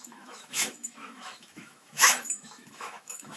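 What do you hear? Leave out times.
A dog at play making a string of short, irregular sounds.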